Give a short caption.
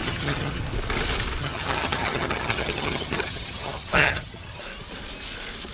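Riding noise from a Cannondale Moterra LT2 electric mountain bike descending a wet trail: steady deep rumble of wind buffeting the microphone and tyres over the ground, with rattles from the bike.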